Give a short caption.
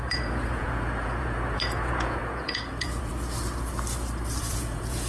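A few light clinks of a wooden spoon against ceramic bowls.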